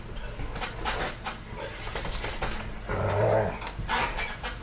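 Two dogs, a Labrador and a hound, play-wrestling on a bed: scuffling and rustling of paws and bedding, with a short growl a little past three seconds in.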